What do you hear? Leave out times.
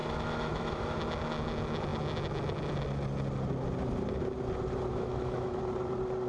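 Mini sprint race car engine running hard, heard onboard the car.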